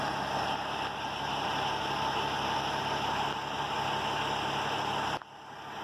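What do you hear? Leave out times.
Semi truck's diesel engine idling steadily under a broad hiss.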